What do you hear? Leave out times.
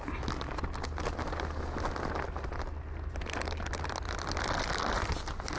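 Dry, fluffy gardening soil being scooped and poured into a container by hand, an irregular rustling with many small crackles.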